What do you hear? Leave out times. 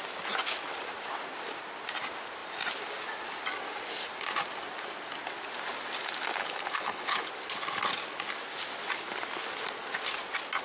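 Scattered light clicks and knocks at an uneven pace over a faint steady hiss.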